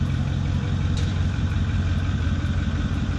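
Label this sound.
truck engine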